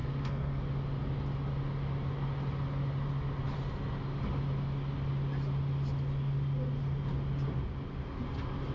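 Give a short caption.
Electric limited-express train, 383 series, heard from inside the passenger car while running at speed.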